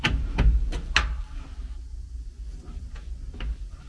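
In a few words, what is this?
test probes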